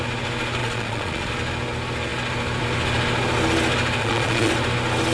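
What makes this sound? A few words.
wood lathe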